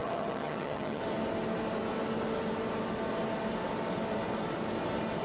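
Steady whir and hiss of running workshop machinery, with a low hum and a few steady tones held under it.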